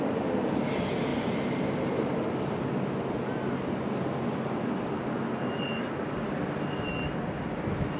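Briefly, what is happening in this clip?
Queensland Rail EMU electric train braking to a stop.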